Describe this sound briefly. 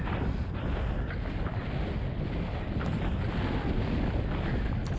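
Steady wind buffeting a helmet-camera microphone as a horse and rider move at speed, with a constant low rumble.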